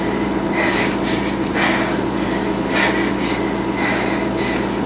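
A woman breathing hard during kettlebell swings, with a short, sharp breath about once a second in time with each swing.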